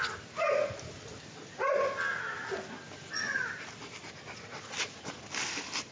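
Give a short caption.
German Shepherds barking in short clusters during play.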